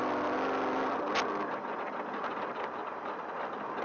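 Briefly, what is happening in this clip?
Off-road race vehicle heard from onboard while driving a rough dirt track.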